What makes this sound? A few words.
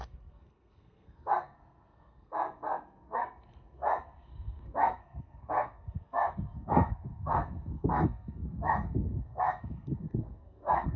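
dog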